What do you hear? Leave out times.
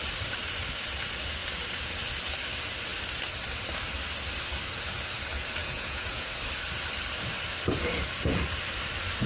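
Chicken, turkey bacon and vegetables frying in oil in a skillet: a steady sizzling hiss.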